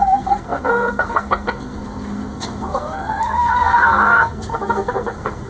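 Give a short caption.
Hens calling in a coop.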